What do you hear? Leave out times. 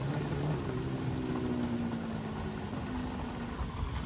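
Motor-driven water pump running, a steady hum that wavers a little in pitch, with water pouring and splashing beneath it. The flow is not very strong, but enough to water the plants.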